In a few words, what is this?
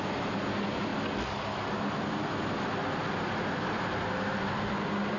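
circular saw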